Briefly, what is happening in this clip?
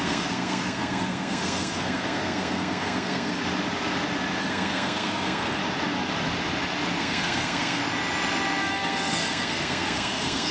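Caterpillar 5130 hydraulic excavator working under load: its big diesel runs steadily with the hydraulics as the bucket digs and swings. A few brief high hissing surges come and go.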